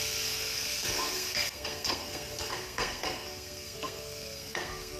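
Chopped onions sizzling as they fry in oil in a kadai. From about one and a half seconds in, a spatula stirs and scrapes against the pan in several sharp strokes.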